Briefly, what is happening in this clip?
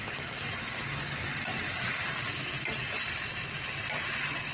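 Wooden spatula stirring chicken and peas in a metal pot.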